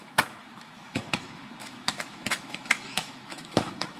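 A series of sharp thuds and taps from a football being kicked against a wall, bouncing back and being struck at goal. The hardest kick comes about half a second in, and lighter touches and bounces follow through the rest.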